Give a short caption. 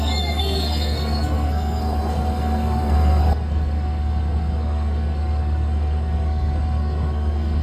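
Steady low rumble of a diesel-hauled Enterprise train standing at the platform, its Class 201 locomotive idling.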